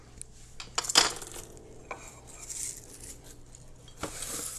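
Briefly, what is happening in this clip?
Herb scissors snipping lemon verbena sprigs, a run of small clicks and crisp leaf rustles.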